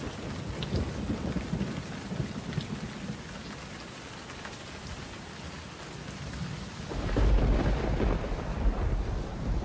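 Steady rain with a deep roll of thunder that swells in about six and a half seconds in and rumbles on to the end.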